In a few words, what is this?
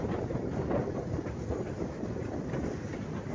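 freight train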